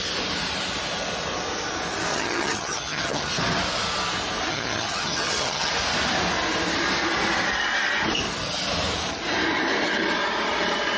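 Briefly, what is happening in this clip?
Hot water extraction stair tool spraying hot cleaning solution into stair carpet and sucking it back up through its vacuum hose: a steady loud hissing rush that swells and shifts as the tool moves over the treads.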